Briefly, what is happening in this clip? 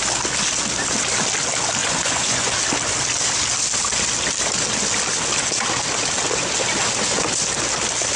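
Flock of brown pelicans jostling at plastic tubs of water at feeding time: water splashing and sloshing as bills plunge into the tubs, mixed with flapping wings and a constant patter of small clattering knocks.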